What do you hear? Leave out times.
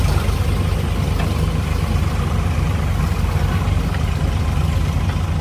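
Diesel farm tractor engines running steadily under load, towing trolleys piled high with mud.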